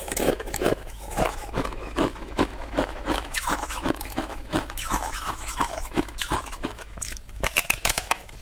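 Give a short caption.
A thin shell of balloon-frozen ice being bitten and chewed: a dense run of crisp crunching and cracking as the thin ice breaks between the teeth, with no let-up.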